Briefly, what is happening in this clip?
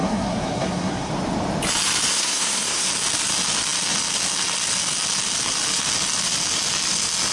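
Wire-feed welding arc on a steel angle-bar joint.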